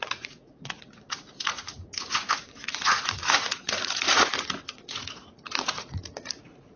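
Foil wrapper of a 2020 Bowman baseball card pack being torn open and crinkled by hand. It makes a run of sharp crackling rustles, loudest about three to four and a half seconds in.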